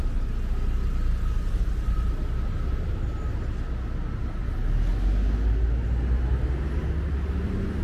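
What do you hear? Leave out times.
Road traffic passing on a street.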